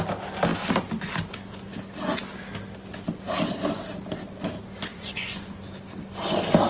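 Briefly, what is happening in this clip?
Utility knife with a dull blade cutting through poster board in several separate scratchy strokes, with clicks and rustles as the board is pressed and shifted between cuts.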